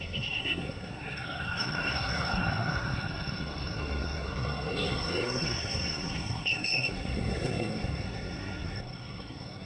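Outdoor traffic ambience: a steady rumble of vehicles with voices in the background, and two short, loud high-pitched beeps close together about seven seconds in.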